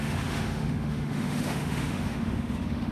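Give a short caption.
Sailboat underway at sea: a steady low hum with wind and water rushing past.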